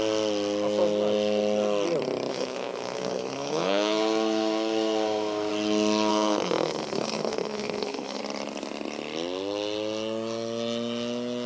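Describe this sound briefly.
The twin-cylinder opposed (boxer) two-stroke petrol engine of a radio-controlled Yak-54 model plane running in flight.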